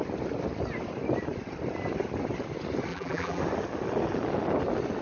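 Wind blowing across the microphone, mixed with lake waves splashing against a shoreline seawall, in uneven gusts and surges.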